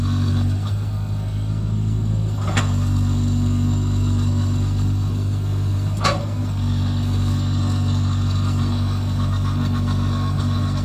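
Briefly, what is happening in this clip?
Excavator's diesel engine running steadily.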